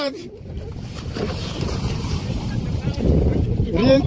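Shallow seawater sloshing and splashing with wind buffeting the microphone, a rough rumbling noise that grows louder after the first second.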